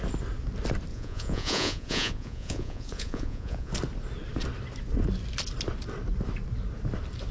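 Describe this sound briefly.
Footsteps of a person walking along an outdoor trail, irregular steps throughout.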